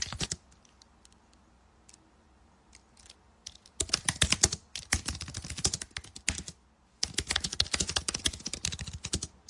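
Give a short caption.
Fast typing on a computer keyboard.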